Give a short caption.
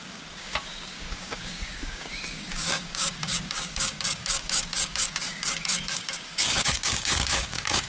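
A metal tin and its lid clink and tap as they are handled.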